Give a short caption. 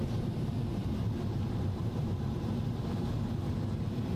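Steady roar inside the cabin of a Boeing 767-400ER on descent: engine and airflow noise with a deep rumble, from its General Electric CF6 turbofans and the air over the fuselage and the extended flaps.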